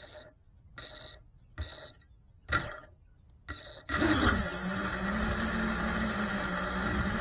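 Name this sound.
drone motors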